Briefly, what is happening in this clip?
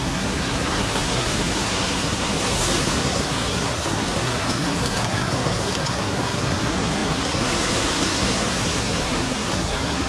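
Steady rush of a waterfall cascading over rocks.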